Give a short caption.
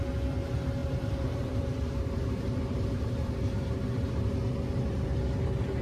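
Combine harvester running steadily while harvesting corn, heard from inside the cab: a constant low engine and machinery rumble with a steady hum.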